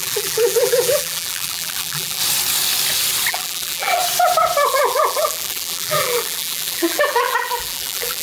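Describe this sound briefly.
Water running steadily from a bathroom tap into a sink while hands lather a piece of shower jelly under it. A person's voice breaks in three short times.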